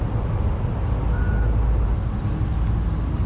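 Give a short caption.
Outdoor ambience: a steady low rumble.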